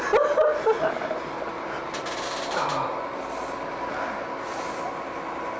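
A second of short laughs, then a steady mechanical hum with a faint constant tone running under it.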